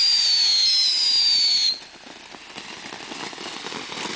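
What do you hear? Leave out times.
Ground fireworks going off. A couple of loud, shrill whistles slide slightly down in pitch, with a short break between them.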